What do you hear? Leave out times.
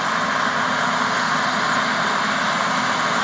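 New Holland TX64 Plus combine harvester running steadily while harvesting barley, a continuous even machine drone.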